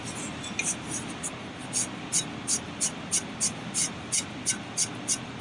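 Damp sponge rubbed in short, quick strokes along the rim of a clay pot, wiping off excess glaze: a faint scratchy swish about three times a second.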